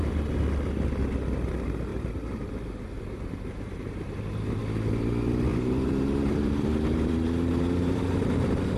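Triumph Explorer's three-cylinder engine running under a steady rush of wind, easing for a moment, then rising steadily in pitch from about halfway as the motorcycle accelerates out of the bend.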